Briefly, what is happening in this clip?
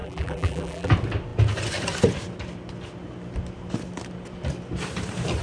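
Handling sounds of a cardboard shipping box being opened and a styrofoam cooler lifted out and handled: rustling and scraping with scattered knocks and clicks, over a steady low hum.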